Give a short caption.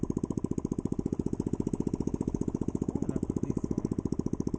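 Honda Ruckus scooter's 49cc single-cylinder four-stroke engine idling steadily at a stop.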